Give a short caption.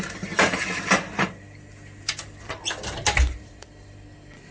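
Metal baking trays being handled in a kitchen: a series of separate knocks, clunks and scrapes as they are set on the stove's grates and slid onto oven racks.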